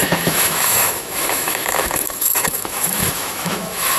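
Handling noise: rustling and scraping with light knocks as the camera and things on the table are moved about, and one sharp click a little over two seconds in.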